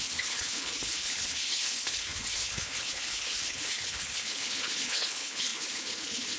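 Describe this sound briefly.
Marinated chicken and its sauce sizzling in a very hot seasoned wok, stirred and scraped with a metal wok ladle: a steady frying hiss.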